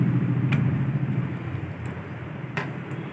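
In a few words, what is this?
engine hum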